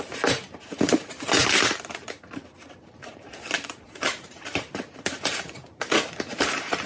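Duct tape on a styrofoam shipping cooler being picked at and worked loose by hand, then cut with a pocket knife: irregular scratching, crinkling and crunching, busier near the end.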